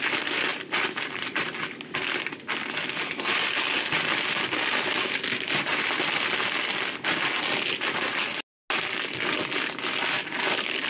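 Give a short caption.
Plastic zip-top bag crinkling and rustling as a crumbly cereal mixture moistened with cream is squeezed and kneaded inside it by hand.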